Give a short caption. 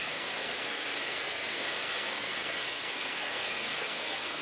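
Helicopter running on the ground: a steady high turbine whine over the rush of the rotor.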